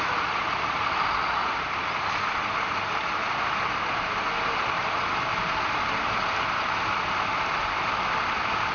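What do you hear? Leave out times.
Steady noise of a heavy vehicle's engine idling, with an even hiss over it and no change throughout.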